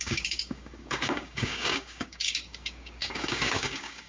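A taped styrofoam box being opened by hand: tape pulling away and the foam lid rubbing and squeaking as it is prised off, in a run of short crackles, clicks and scrapes.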